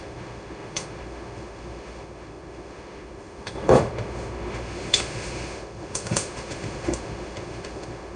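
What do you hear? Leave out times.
Small clicks and clinks of a glass jar and an airbrush being handled.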